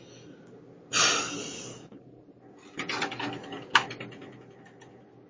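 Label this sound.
clicks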